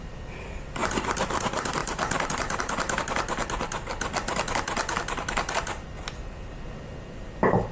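Handheld metal flour sifter being worked over a bowl of dough mixture, giving a rapid, even clicking for about five seconds. A single short knock follows about seven and a half seconds in.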